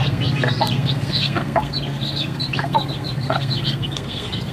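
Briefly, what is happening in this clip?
Newly hatched chicks peeping in a steady stream of short high cheeps while the brooding mother hen clucks in short, sharp notes.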